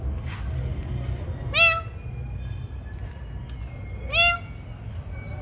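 A cat meowing twice: two short, loud meows rising in pitch, about two and a half seconds apart, over a steady low hum.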